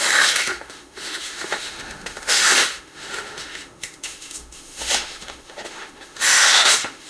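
Plain-edged blade of a Bibury pliers multitool slicing through a sheet of paper in four or five separate strokes, the longest and loudest near the end. The blade cuts the paper acceptably, a paper test of its sharpness.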